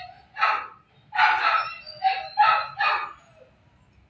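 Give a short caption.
Kitten meowing.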